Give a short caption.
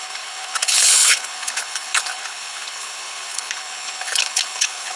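Scattered sharp clicks, snaps and taps of plastic interior trim as a Dodge Ram's dash bezel and center console pieces are handled and pressed back into place, with a couple of brief rustles.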